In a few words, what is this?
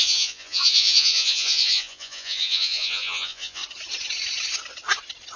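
egret chick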